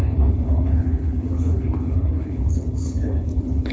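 Low, uneven rumble of wind buffeting the microphone during typhoon weather, with a faint steady hum beneath it.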